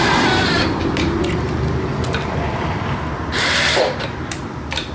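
Small cordless impact running intake manifold bolts down in two short bursts, one at the start and one about three and a half seconds in, with a few light clicks between them. The bolts are only being run down snug before they are torqued, not hammered tight.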